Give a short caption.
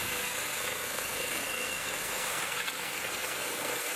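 Medevac helicopter flying off.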